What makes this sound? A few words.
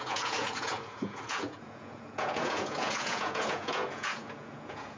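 kitchen knife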